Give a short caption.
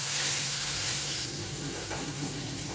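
Fish frying in hot oil in a kadai on a gas stove.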